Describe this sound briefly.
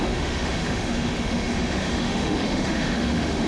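Freight train's hopper cars rolling past, a steady rumble of steel wheels on rail clicking over the joints.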